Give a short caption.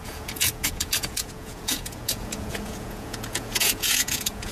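Subwoofer being cut and pried apart by hand, with a blade working through the glued spider and dust cap.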